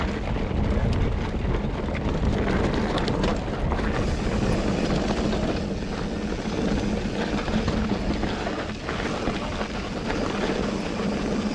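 Mountain bike being ridden along a pebbly singletrack, heard from the rider's camera: a steady rush of tyre and wind noise, with the bike rattling and clicking over the stones.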